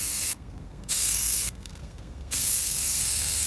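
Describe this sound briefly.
Aerosol spray paint can hissing in on-and-off bursts.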